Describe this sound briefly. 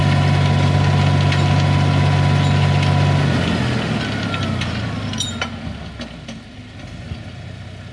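SAME Laser 110 tractor's diesel engine idling.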